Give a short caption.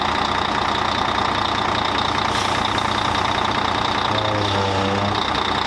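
Semi truck's diesel engine idling steadily, run after a fresh oil and filter change to check for leaks at the oil filters and drain plug.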